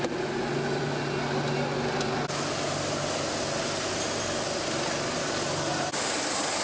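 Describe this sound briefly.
Gas blowtorch burning with a steady rushing hiss against the rind of a cheese wheel as it spins on a motorised turning machine, with the machine's motor humming underneath.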